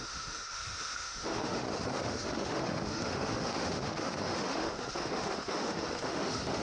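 Water rushing and splashing along the hull of a Farrier F-31 trimaran under sail, with wind on the microphone; the rush of water grows louder about one and a half seconds in.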